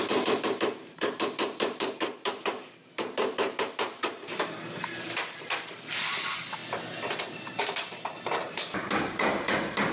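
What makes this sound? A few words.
hammer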